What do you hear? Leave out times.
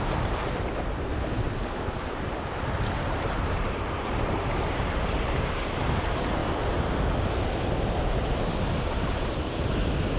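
Ocean surf washing in, with steady wind buffeting the microphone as a low rumble.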